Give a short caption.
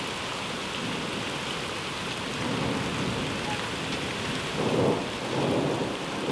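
Thunderstorm: heavy rain falling steadily, with rolling thunder rumbles.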